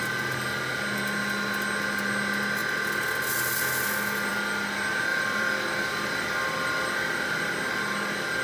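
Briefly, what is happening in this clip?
Steady drone of running plastic-pipe factory machinery.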